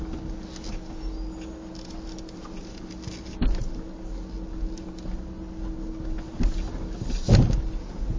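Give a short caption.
A vehicle's engine running with a steady hum as it crawls over a rocky trail, with scattered knocks and clunks from tyres and underbody on rock.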